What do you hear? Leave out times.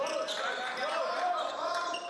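Basketball game on a hardwood court in a gym: a basketball bouncing repeatedly, with players' and spectators' voices throughout, echoing in the large hall.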